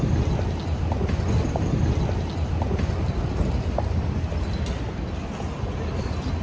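City street traffic ambience: a steady low rumble of passing vehicles, with a few faint scattered clicks.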